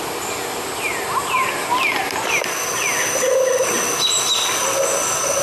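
Wild birds calling: a run of short down-slurred whistled notes, two sharp clicks, then a lower, louder call a little before three and a half seconds in. A thin steady high buzz comes in for the last second and a half.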